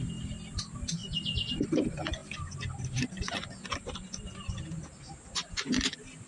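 Scattered light clicks and knocks of a homemade speargun and its latex rubber tubing being handled and fitted, with a cluster of them near the end. A bird gives a short, quick trill of high chirps about one and a half seconds in.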